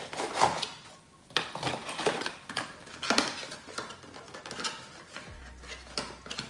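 Toiletry packaging being handled and rummaged through: irregular rustling and crinkling with light clatters and knocks.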